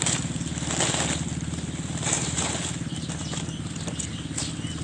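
A steady low drone made of rapid fine pulses, with a steady high hiss above it and a few light rustles of dry grass and stems.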